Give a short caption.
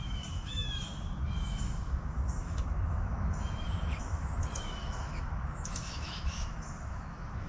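Small songbirds chirping and calling over and over, with short, high notes that slide downward, sometimes several in quick succession, over a steady low rumble.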